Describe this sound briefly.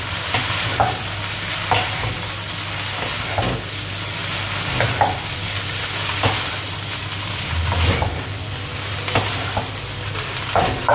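Sauce-coated flat rice noodles (kway teow) sizzling in a wok as they are tossed with two wooden spatulas: a steady frying hiss with irregular knocks and scrapes of the spatulas against the pan.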